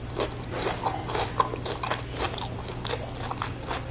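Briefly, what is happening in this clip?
Close-miked chewing and crunching of food eaten by hand, with many sharp crunchy bites.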